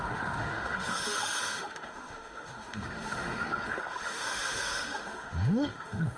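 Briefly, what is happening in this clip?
Underwater breathing of a scuba diver through a regulator, heard through a GoPro housing.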